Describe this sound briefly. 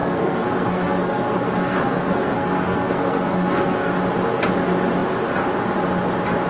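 CNC drawing machine's stepper motors humming steadily with a few fixed tones as the machine moves a fountain pen over paper. Occasional sharp clicks break in.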